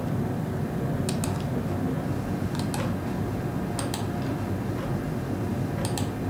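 Light clicking at a desk computer: four pairs of quick clicks spread over several seconds, over a faint steady room hum.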